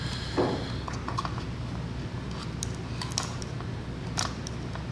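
Scattered light clicks and taps of small plastic and metal parts being handled while an Amazon Echo Spot is taken apart, with a brief scrape about half a second in, over a steady low hum.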